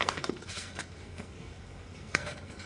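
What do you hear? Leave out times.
Plastic binder sleeve pages crinkling and rustling as photocards are worked into tight-fitting pockets: a scatter of light crackles and taps.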